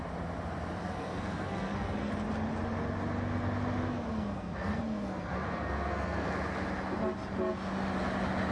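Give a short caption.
Heavy trucks driving past at close range, led by a Scania 143M's V8 diesel.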